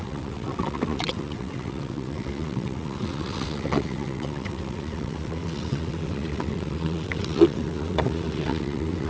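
Steady low rumble of water moving against a kayak's side, with a few light clicks and knocks about one, four and seven and a half seconds in.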